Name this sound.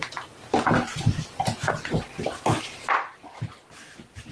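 handling noise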